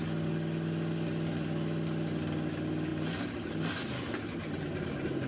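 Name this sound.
truck engine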